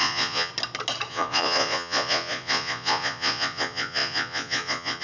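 Two eggs being beaten with a fork in a ceramic bowl: the fork clicks against the bowl in a fast, even rhythm, about seven or eight strokes a second.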